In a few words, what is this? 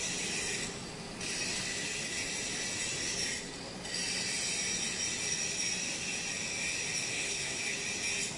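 welding machine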